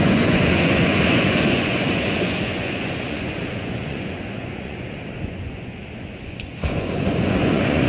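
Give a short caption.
Ocean surf on a sandy beach: small waves breaking and washing up the sand in surges.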